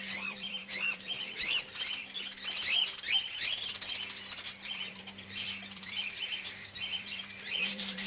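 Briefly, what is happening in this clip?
A flock of budgerigars chattering and squawking continuously, a dense overlapping din of high chirps and chirrups, with a low hum coming and going underneath.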